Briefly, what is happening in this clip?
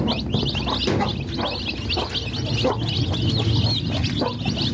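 A flock of domestic chicken chicks peeping continuously, a dense chorus of high, short rising-and-falling peeps overlapping one another, with scattered soft ticks underneath.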